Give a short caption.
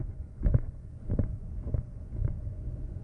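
Sea-Doo Spark Trixx personal watercraft running hard over chop.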